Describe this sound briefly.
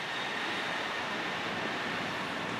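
Boeing 737-800's CFM56-7B jet engines at takeoff thrust.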